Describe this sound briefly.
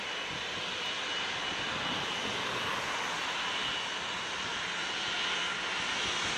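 Jet engines of a British Airways Boeing 777 running at taxi power: a steady rushing noise with a thin, constant high whine.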